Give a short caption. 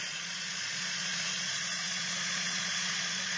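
Pressurised steam blasting from a small copper fire-tube live steam boiler through its opened engine-outlet ball valve: a loud, steady hiss with a faint low tone under it.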